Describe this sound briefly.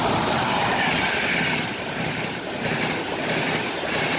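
Intercity train hauled by a Trenitalia E.444 electric locomotive passing through a station at speed.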